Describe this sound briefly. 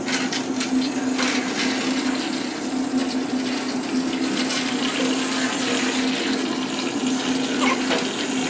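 Garden hose spray nozzle spraying a steady hiss of water, hosing manure out of the droppings gutters under the rabbit cages.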